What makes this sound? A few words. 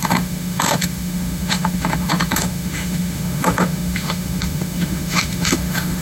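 screwdriver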